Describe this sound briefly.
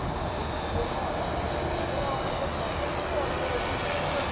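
450-size electric RC helicopter flying overhead.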